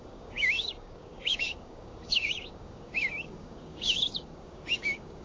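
Red-eyed vireo singing: a run of about seven short, slurred whistled phrases, each rising and falling in pitch, spaced a little under a second apart with brief pauses between them.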